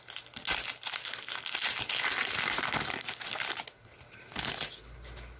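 Foil trading-card pack being torn open and its wrapper crinkled in the hands: dense crackling that stops about three and a half seconds in, followed by one brief rustle.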